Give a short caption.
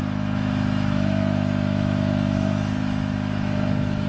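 Engine running steadily to power a hydraulic crane as it is worked.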